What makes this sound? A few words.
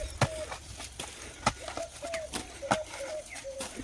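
knocks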